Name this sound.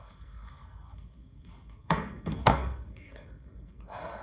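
hair straightener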